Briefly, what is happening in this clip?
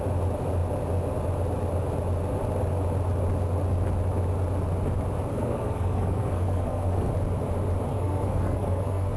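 Passenger ferry's engines droning steadily with a strong low hum under a rushing noise, heard from on deck.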